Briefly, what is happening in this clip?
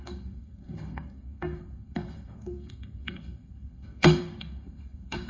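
Wooden base-ten hundreds flats (MAB blocks) knocking against each other and the table as they are handled and stacked, a dozen or so irregular clacks.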